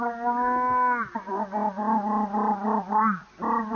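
Border collie yowling in excitement: a long held high cry that drops off at the end, then a run of shorter wavering cries, then another long held cry.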